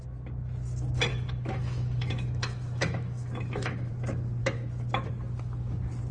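Irregular metal clinks and scrapes as a steel bail clamp (U-bolt) is worked around a leaf spring pack and through the holes of an air spring mounting bracket, over a steady low hum.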